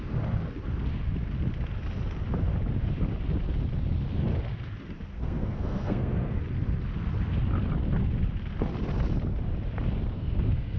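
Wind buffeting the microphone of a mountain bike descending a dirt trail, over the rumble of its tyres and scattered clicks and rattles from the bike. The noise eases briefly about four and a half seconds in.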